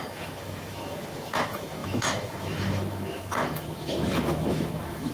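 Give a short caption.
Sharp plastic clicks and taps from a hand handling a small folding toy quadcopter.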